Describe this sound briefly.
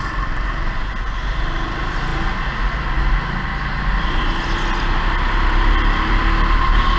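Rental go-kart being driven on the track, its motor running continuously with a low rumble and a steady, slightly wavering whine.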